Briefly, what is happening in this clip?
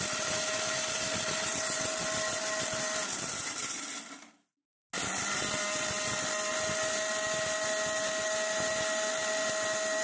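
Indian mixer grinder's motor spinning a stainless steel jar of dry-roasted whole spices, grinding them to a coarse powder.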